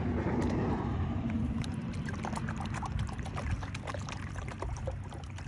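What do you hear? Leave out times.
Water sloshing and splashing in a green plastic gold pan as it is swirled and dipped in shallow water, with muddy water and sediment pouring off its rim, in two long spells of splashing. This is the washing stage of gold panning, with the lighter top layer of gravel washed out of the pan.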